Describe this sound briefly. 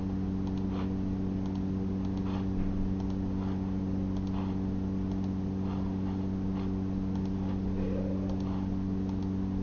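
Scattered clicks of a computer mouse and keyboard being used, over a steady low hum.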